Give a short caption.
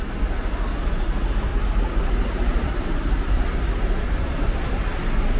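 Steady road traffic noise.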